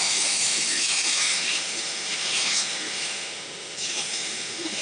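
Pearl millet dosa batter sizzling on a hot cast iron pan as it is poured and spread. The sizzle is loudest in the first second and a half, dies down, then swells again about four seconds in.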